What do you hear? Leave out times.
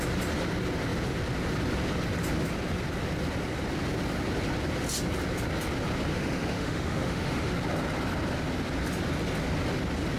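Metro-North M2 electric multiple-unit railcar running along the line, heard from inside the car: a steady rumble of wheels on rail with occasional sharp clicks.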